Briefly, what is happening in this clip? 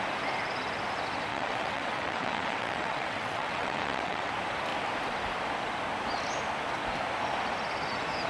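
Steady rush of river water. Faint, short, high bird chirps come in a few times over it.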